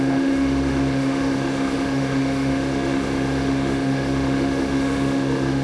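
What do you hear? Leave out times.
A 40 hp outboard motor running steadily at speed, pushing the boat along.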